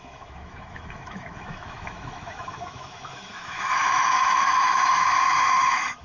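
Underwater scuba noise: low rumbling bubbles, then a loud steady humming tone for about two seconds, starting a little past halfway and cutting off suddenly.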